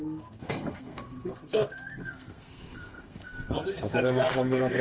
der hüttenwart und die anderen, im goli am grabserberg